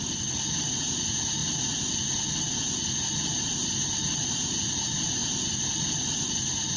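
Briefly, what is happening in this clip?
Iron nanospheres pouring through the narrow neck of a glass hourglass, making a steady white-noise hiss that never breaks or changes, brightest high up with a softer low rush beneath.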